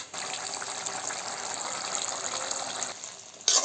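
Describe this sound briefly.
Potato and pea masala bubbling as it simmers in a kadai.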